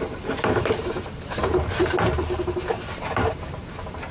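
Hard plastic clicks and knocks, with light rubbing between, as a Vexilar FLX-28 flasher unit is worked loose on its mount on the portable pack. The loudest knock comes about two seconds in.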